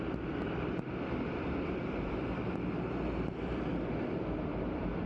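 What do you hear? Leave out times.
Steady rushing of muddy floodwater running along a street curb toward a clogged drain, with a few brief gaps.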